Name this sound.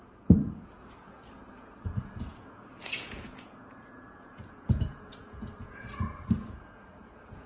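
handling noise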